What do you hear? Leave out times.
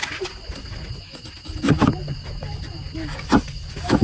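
Cleaver chopping a green bell pepper on a thick wooden stump chopping block: a handful of separate knocks.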